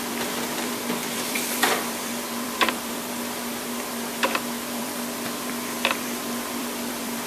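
A few light plastic clicks and taps, about four spread over several seconds, as a toner cartridge is lifted out of a copier's cartridge bay, over a steady low hum.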